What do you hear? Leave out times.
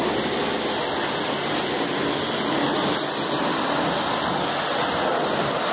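IPC PW-C55 pressure washer running, with a high-pressure water jet hissing and spattering steadily against a motorcycle wheel and the wet concrete.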